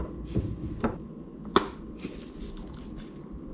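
Kitchen items being handled on a countertop: a few soft knocks and one sharp click a little under two seconds in.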